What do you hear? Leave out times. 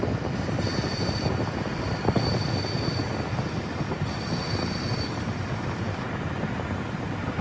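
Metal lathe turning an aluminium truck-engine piston, the cutting tool shearing metal off it.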